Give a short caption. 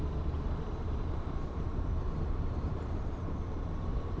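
1999 Suzuki Hayabusa's inline-four engine running at a steady cruise on the road, heard from on the bike with a constant rush of road and wind noise. The level stays even, with only slight rises and falls in engine pitch.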